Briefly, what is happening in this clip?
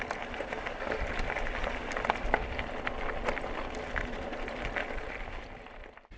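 Eskute Star e-bike's tyres rolling over a gravel track and car park.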